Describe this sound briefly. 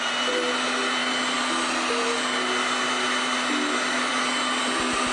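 Electric heat gun blowing hot air.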